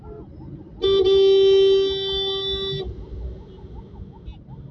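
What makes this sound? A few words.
car horn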